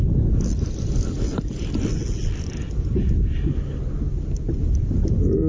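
Wind buffeting the microphone in a steady low rumble, with a few faint clicks. About five and a half seconds in, a low pitched tone starts and holds steady.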